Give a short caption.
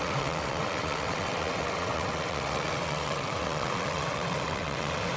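New Holland TX36 combine harvester running steadily while harvesting wheat.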